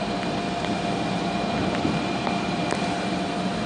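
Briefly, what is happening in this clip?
Steady whirr of the cooling fan on an HTS PAL autosampler's Stack Cooler.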